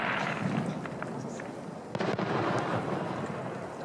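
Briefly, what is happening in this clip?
Aerial fireworks shells bursting with sharp bangs in quick clusters.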